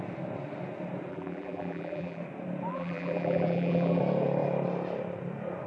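A motor vehicle engine running steadily, growing louder about four seconds in and then fading as it passes, with a few faint rising chirps over it.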